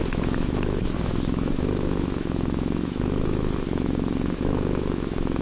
Średniak, Szczawnica, Poland - (180) Kittens attack recorder
Recording of kittens left with a recorder.